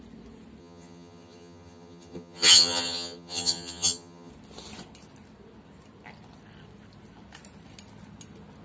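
Stainless steel bowls being handled by hand: two loud, short scraping clatters about two and a half and three and a half seconds in, a softer one just after, then a few faint clicks near the end as a soaked vada is squeezed over the bowl.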